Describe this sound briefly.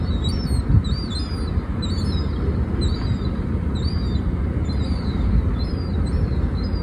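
Juvenile gulls begging from an adult gull.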